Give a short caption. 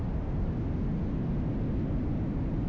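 Rushing wind of wingsuit flight at around 150 km/h blasting over the jumper's camera microphone.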